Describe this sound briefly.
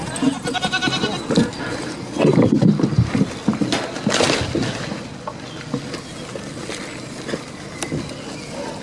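Goats bleating.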